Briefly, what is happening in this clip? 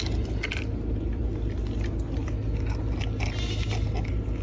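Kittens crunching dry kibble from a metal bowl, many small crisp crunches and clicks, over a loud steady low rumble.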